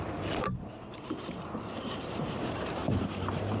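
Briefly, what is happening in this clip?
Steady rain falling on the water and the kayak.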